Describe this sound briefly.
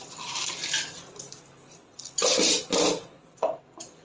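Wet rice and dal grains poured from a plastic bowl into a steel mixer-grinder jar, sliding and scattering against the steel.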